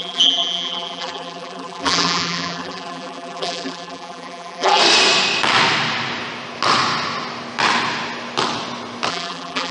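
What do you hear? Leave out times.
A basketball hitting a hardwood gym floor, each hit ringing out in the big empty hall. A few separate bounces come early, two of them with short high sneaker squeaks.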